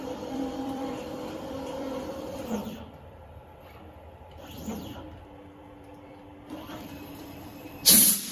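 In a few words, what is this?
CNC machine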